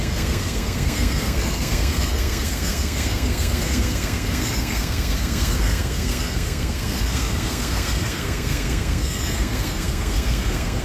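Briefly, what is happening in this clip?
Container freight train hauled by an E483 electric locomotive passing close by: a loud, steady rumble and rattle of wheels on rails as the container wagons roll past.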